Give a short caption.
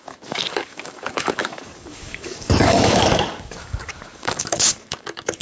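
A car seat being dragged out of a small car's cabin.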